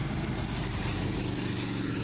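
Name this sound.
motorcycle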